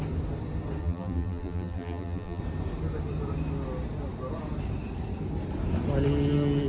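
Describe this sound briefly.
Steady low rumble of a city bus's engine and road noise, heard from inside the passenger cabin while the bus moves through traffic.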